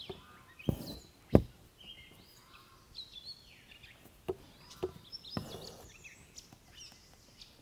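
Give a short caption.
Songbirds chirping and singing, with several short sharp thumps scattered through.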